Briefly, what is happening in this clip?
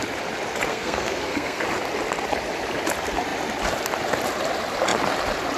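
River water running steadily over granite stones, a continuous trickling and gurgling with scattered small splashes.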